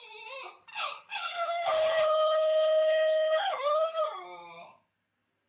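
Basenji howling while left alone with its owner gone: a few short rising whines, then one long held howl about a second in that lasts some two seconds and breaks into a wavering fall. After a brief pause, a new call starts near the end.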